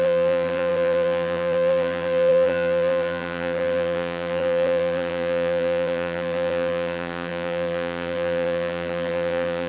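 Handcrafted metal singing bowl being sung by rubbing a plain wooden striker around its rim. It gives one steady ringing tone that swells and fades about once a second as the striker circles.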